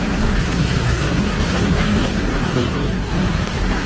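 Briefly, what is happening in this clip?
Heavy rain and traffic on a wet road: a steady hiss of rain and tyre spray.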